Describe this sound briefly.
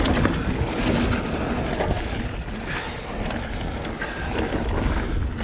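2020 Vitus Sommet CRS full-suspension mountain bike riding down a dirt singletrack: tyres rolling over dirt, with many small clicks and rattles from the bike over bumps. Steady wind rumble on the chest-mounted action camera's microphone.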